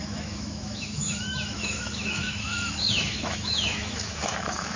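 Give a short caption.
Birds chirping in short, quickly repeated high notes.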